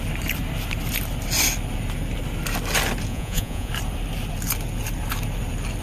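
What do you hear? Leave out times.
Steady low rumble inside a parked car's cabin.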